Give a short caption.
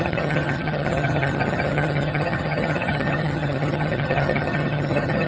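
Vertical milling machine running.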